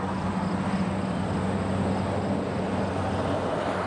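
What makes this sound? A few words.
road traffic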